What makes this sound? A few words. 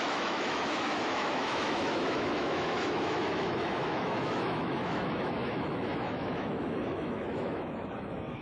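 jet aircraft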